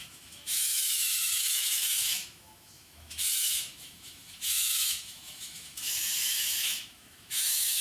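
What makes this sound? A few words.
toy motor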